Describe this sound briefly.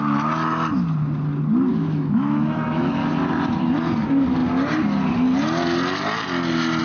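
Off-road desert race vehicles driving past under hard throttle, the engine pitch repeatedly rising and falling as they rev, shift and lift.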